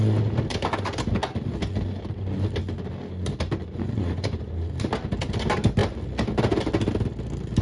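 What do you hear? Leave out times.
Two Beyblade X spinning tops, an MQ Dranzer S and a Nightshield, whirring in a clear plastic stadium. They give repeated sharp clacks and rattles as they collide and strike the stadium wall.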